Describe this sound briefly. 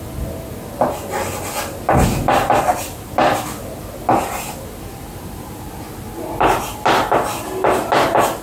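Chalk writing on a small blackboard.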